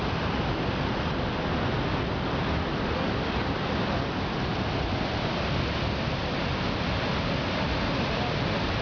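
Upper Yosemite Fall's water pouring over the brink close by, a steady, even rush of noise.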